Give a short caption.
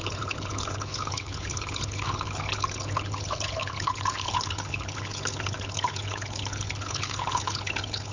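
Water sloshing and dripping as a small plastic cup holding a live fish is tipped onto a wet hand, many small splashes and drips, over a steady low hum.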